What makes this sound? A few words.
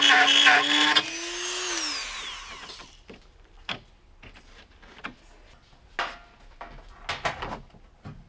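power drill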